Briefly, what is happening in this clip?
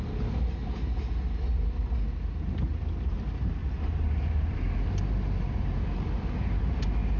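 Steady low rumble of a moving vehicle's engine and road noise, heard from inside the cab.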